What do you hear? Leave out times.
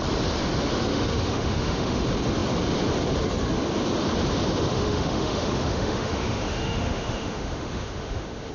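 Ocean surf breaking and washing up around the shore rocks.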